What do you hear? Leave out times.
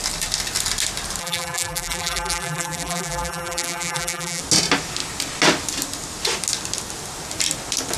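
Metal spatula scraping and knocking against a wok while rice is scooped into a ceramic bowl: scattered clinks with a few louder knocks.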